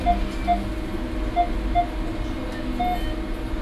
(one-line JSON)
{"title": "yokohama, post office", "date": "2011-07-01 12:34:00", "description": "At the yokohamamimato post office. General atmosphere and the sound of two banking machines.\ninternational city scapes - topographic field recordings and social ambiences", "latitude": "35.45", "longitude": "139.64", "timezone": "Asia/Tokyo"}